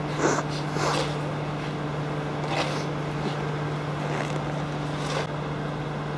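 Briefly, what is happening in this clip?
A steady low hum runs throughout.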